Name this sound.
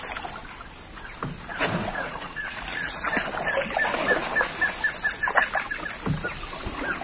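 canoe paddle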